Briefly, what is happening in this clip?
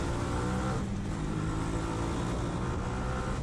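Yamaha RX 135's single-cylinder two-stroke engine pulling the bike along on the move, its pitch climbing in several runs as it revs up through the gears, each run broken by a brief dip.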